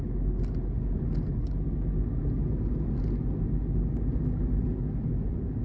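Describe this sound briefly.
Steady low rumble of a moving vehicle: engine and road noise heard while travelling along the road, with a few faint clicks now and then.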